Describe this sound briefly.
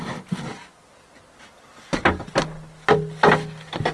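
A large wooden board being handled in a van's cramped interior, knocking and scraping against the fittings as it is worked into a tight space.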